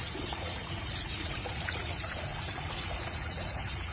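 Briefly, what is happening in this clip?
Shallow stream water trickling steadily, with scattered splashes as an Airedale Terrier wades through it.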